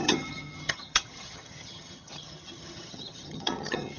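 Handling noises while a riding mower's deck belt is worked off its pulleys by hand: a few sharp metallic clicks in the first second or so, then quiet, with a short rustle of the belt and parts shortly before the end.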